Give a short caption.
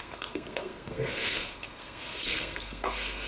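Close-up rubbing and hissing noises with a few sharp clicks.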